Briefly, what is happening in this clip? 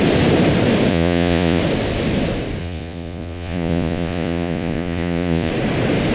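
Ocean surf.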